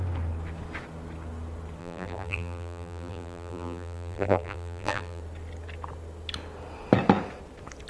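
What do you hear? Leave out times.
Close-up crunching bites and chewing of raw cucumber.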